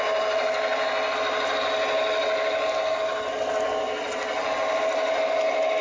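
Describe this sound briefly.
ESU sound decoder in a G-scale GP9 model locomotive playing its diesel engine sound through the loco's speaker as it runs along the track: a steady drone with a few held tones.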